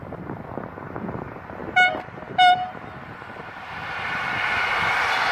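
Electric freight locomotive sounding its horn in two short toots about half a second apart. From about three and a half seconds in, the rumble and rush of the locomotive and its container wagons passing grows steadily louder.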